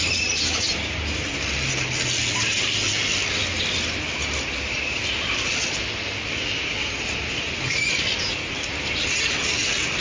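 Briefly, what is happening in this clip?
Grey-headed flying foxes squabbling at their roost, with repeated high squeals and chattering screeches.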